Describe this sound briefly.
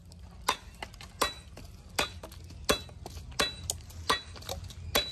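Billhook blade chopping a yellow plastic pipe into short pieces against a wooden stump.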